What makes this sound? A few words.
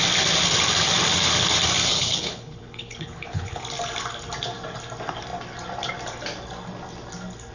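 running water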